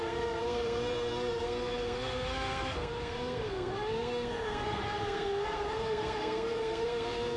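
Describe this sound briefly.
Micro sprint race cars' high-revving motorcycle engines running flat out. The engine note holds high and steady.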